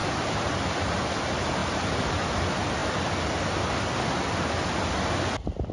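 Bubbs Creek rushing down its rocky bed: a loud, even rush of water that starts abruptly and cuts off about five seconds in. A few low thumps follow near the end.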